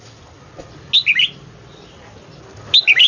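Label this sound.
bulbul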